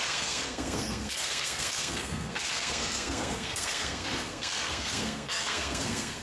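Coin pusher machine running: the pusher shelf sliding back and forth under a steady low rumble, with a quick, irregular run of clattering and jingling from coins and chips.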